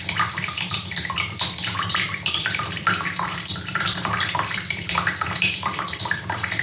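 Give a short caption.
Running water splashing and trickling steadily, a dense even patter of small splashes.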